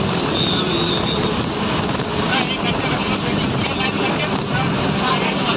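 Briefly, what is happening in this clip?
Steady engine drone and road noise heard from inside a moving bus, with faint voices in the background.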